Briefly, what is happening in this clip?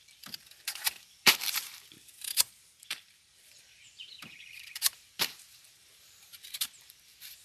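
A bunch of banana prata being broken down by hand and knife: a series of sharp snaps and knocks as hands of bananas are cut from the stalk and set down on the pile.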